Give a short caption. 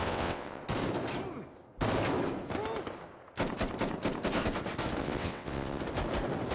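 Rifles firing in a film gunfight: rapid automatic bursts from several guns, overlapping almost without a break, with a few short lulls.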